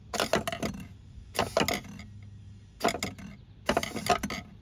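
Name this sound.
electric motor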